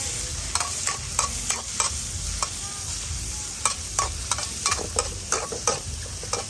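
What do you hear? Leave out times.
Metal spatula scraping and clanking against a steel wok as squid and shrimp are stir-fried, over the sizzle of the frying.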